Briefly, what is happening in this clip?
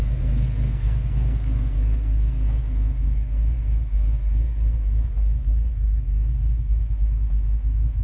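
1991 Ford Mustang 5.0's V8 engine being started: a few clicks.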